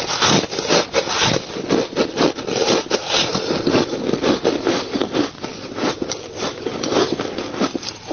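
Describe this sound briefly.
Close-miked crunching and chewing of ice blocks coated in matcha powder: a dense, unbroken run of crackling crunches.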